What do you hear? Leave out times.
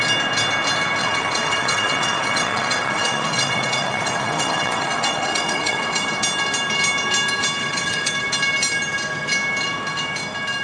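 WC Hayes mechanical railroad crossing bells on an activated grade crossing, several ringing together with rapid, continuous strikes and a steady metallic ring. This signals that a train is approaching.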